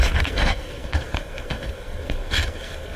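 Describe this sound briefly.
Longboard rolling downhill on asphalt: a low, uneven rumble of wheels and wind on the microphone, with scattered sharp clicks and knocks.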